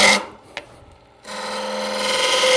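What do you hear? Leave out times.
Wood lathe spinning an ash leg blank while a hand-held turning tool cuts it, giving a steady scraping hiss of shavings with the lathe's hum.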